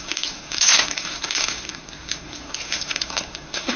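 Plastic snack packaging crinkling as it is handled, in a quick run of crackles. The crinkling is loudest about a second in and is followed by scattered smaller crackles.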